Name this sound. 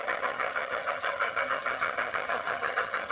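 model locomotive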